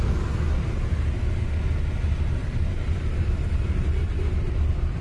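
Steady low rumble of a car moving at speed, road and engine noise heard inside the cabin.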